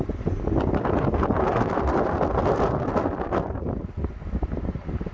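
Wind buffeting the microphone from a moving vehicle, over the rumble of the vehicle and its tyres on the road. The buffeting eases and turns choppier about four seconds in.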